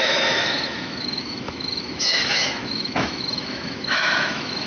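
A man breathing heavily as he falls asleep in bed, three long breaths about two seconds apart, with one sharp click about three seconds in. A steady chirping of crickets runs behind.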